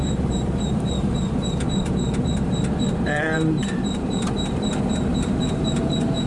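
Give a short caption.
Air-cooled flat-four engine of a 1977 Volkswagen campervan running under way, heard from inside the cabin as a steady low drone with road noise, its pitch rising and falling a little with speed.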